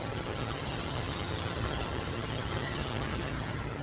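Steady low rumble and hiss of a crowded coach park in drizzle, with buses around.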